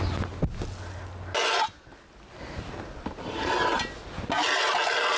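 Metal shovel blade scraping over a concrete paving slab: a rising scrape just before halfway, then a louder, longer scrape of about a second near the end, after a few short knocks at the start.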